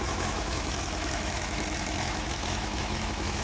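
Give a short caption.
1600cc VW flat-four boxer engine idling steadily.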